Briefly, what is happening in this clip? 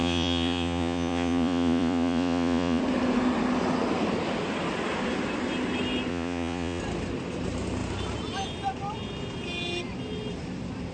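Road traffic and engine noise at a roadworks.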